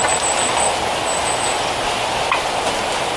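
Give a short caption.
A few sharp single clicks and knocks from hands working plastic cable ties around a wooden fence post.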